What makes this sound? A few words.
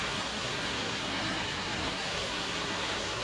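waterfall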